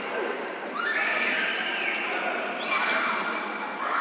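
Indoor futsal game in a gymnasium: players shouting across the court, with the ball being kicked and knocking on the floor, all echoing in the large hall. Two drawn-out calls, about a second each, come about a second in and near the end.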